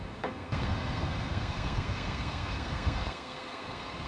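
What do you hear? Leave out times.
Truck engine running steadily.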